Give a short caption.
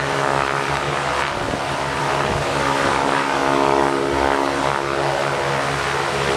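Twin-engine turboprop aircraft running its engines with a steady propeller drone.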